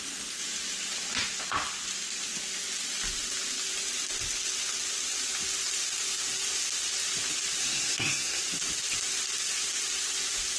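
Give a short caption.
Diced potatoes, sausage and peppers sizzling steadily in a frying pan on a glass-top electric stove, with a few sharp clicks.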